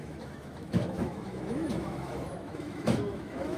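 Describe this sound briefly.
Busy street-market ambience: background voices and the engine of a motor scooter passing close by.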